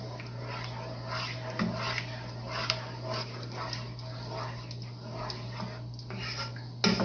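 A spoon stirring thick creamy sauce in a stainless steel sauté pan, with short irregular scraping strokes against the pan over a steady low hum. The loudest stroke comes near the end.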